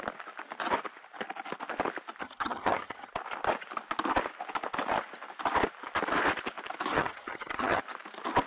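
Footsteps crunching through snow at a steady walking pace, about three steps every two seconds.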